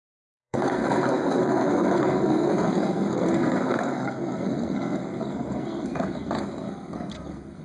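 Hard plastic wheels of a toddler's push-along ride-on toy car rolling over a concrete driveway: a continuous rattle made of many small clicks, starting about half a second in and fading as the toy rolls away.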